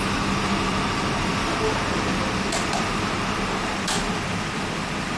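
Steady background hum, as of a fan or air conditioner, with three sharp clicks: two close together about halfway through and a louder one a little over a second later.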